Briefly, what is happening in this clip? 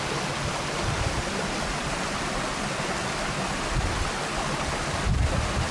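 Steady rush of a small waterfall and its stream splashing over rocks.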